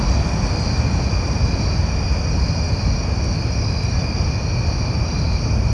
Soundscapes > Urban
crickets and cars
it's serene when it's not game day own sound recorded with iphone 16 pro voice memos app